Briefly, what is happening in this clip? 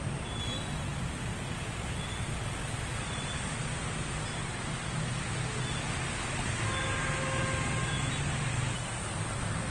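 Motorcycles and cars driving through a flooded road, engines running over a steady wash of noise.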